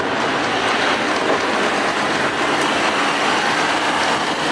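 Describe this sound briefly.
Steady road noise from a moving vehicle, mixed with the clatter of two trotting harness horses' hooves and sulkies close behind.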